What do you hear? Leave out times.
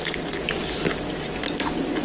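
A person eating rice and curry by hand: chewing and lip-smacking, heard as scattered small wet clicks.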